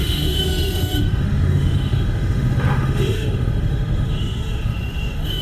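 Vehicle horns honking over a steady rumble of street traffic: a horn blast lasting about a second and a half at the start, a short one about two and a half seconds in, and another near the end.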